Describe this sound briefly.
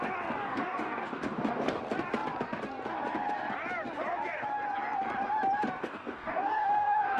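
Several men yelling and shouting wordlessly as they run, over a steady patter of running footsteps.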